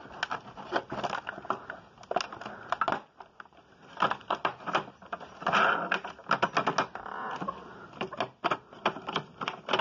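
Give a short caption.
Irregular clicks, taps and knocks of plastic as hands work at the upturned base and brushroll of a Hoover WidePath bagless upright vacuum, checking a part that sticks.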